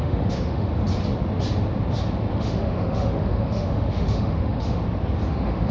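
Steady low rumble of building-site noise, with a soft hissing tick repeating about twice a second.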